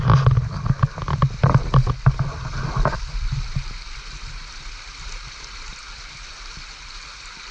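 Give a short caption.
Small brook running steadily, an even rush of water.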